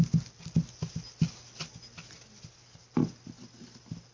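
Toy horses being handled and moved about, giving a run of irregular light taps and knocks like hoofbeats, with one louder knock about three seconds in.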